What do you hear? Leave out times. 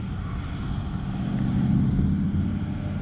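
Distant BMW car engines droning as the cars drift across an open lot.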